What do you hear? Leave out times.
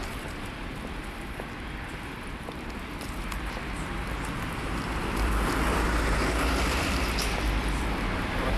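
Road traffic noise on a city street, with wind rumbling on the microphone.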